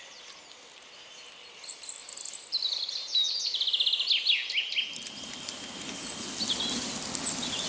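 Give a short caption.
Songbirds singing in woodland.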